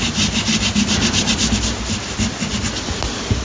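Crayon colouring on paper in quick back-and-forth scratchy strokes, faint. A single sharp click near the end.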